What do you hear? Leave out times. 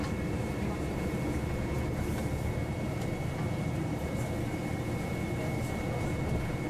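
Inside a city bus under way: a steady low rumble of engine and road noise, with a constant thin high whine above it and a few faint rattles.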